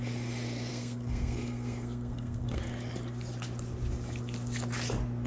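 Steady low electrical hum, with faint soft handling thumps and small mouth and snuffling noises from a pit bull as its face is rubbed; the thumps come about a second in and again near the end.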